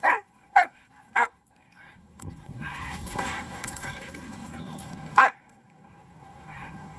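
A dog barking: three short barks in quick succession, then a fourth bark about five seconds in, with a low steady hum underneath.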